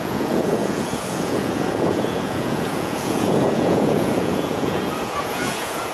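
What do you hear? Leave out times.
Bombardier Q400 turboprop airliner climbing away after takeoff.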